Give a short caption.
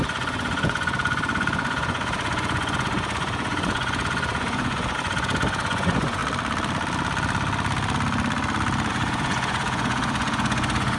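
Kubota ZT155 walking tractor's single-cylinder diesel engine running steadily under load as it drags a loaded trailer through a muddy rice field.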